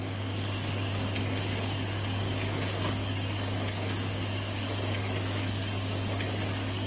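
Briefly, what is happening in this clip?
A paper slitting machine running steadily.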